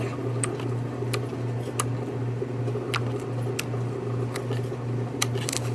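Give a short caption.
Fluffy slime made with shaving cream, kneaded and stretched by hand, squishing with many small, irregular sticky clicks and pops, over a steady low hum.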